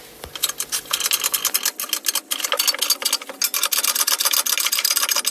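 Rapid, irregular ticking and clicking as the press forces a sheet-aluminium blank into a dome-cap die. The clicks start about half a second in and come thicker from about two seconds in.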